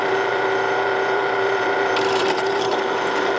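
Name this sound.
drill press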